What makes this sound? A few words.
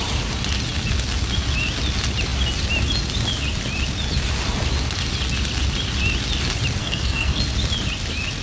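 clicks, birds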